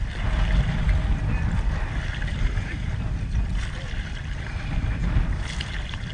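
Steady noise of moving river water around a raft on the Rio Grande, with wind rumbling on the microphone.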